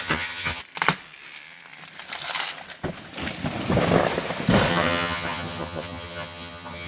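Big fir tree falling: a few sharp cracks, then a rising rush of branches and a heavy crash about three and a half to four and a half seconds in as the trunk hits the slope, fading into the rattle of settling debris.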